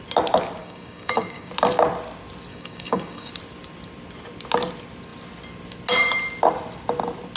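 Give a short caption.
A metal spoon and chopsticks knock against a ribbed glass mixing bowl while raw herring is tossed with grated coconut.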